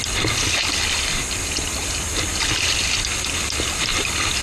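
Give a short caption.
Shallow seawater lapping and sloshing, with a steady low rumble underneath and scattered light ticks and small splashes at irregular intervals.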